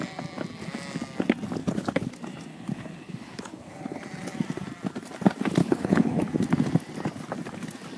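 A flock of sheep, ewes and lambs, clattering through a wooden chute: a dense, uneven patter of hooves on dirt and knocks against the boards, with a few short calls over it.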